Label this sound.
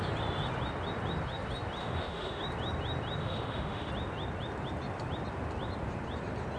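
bird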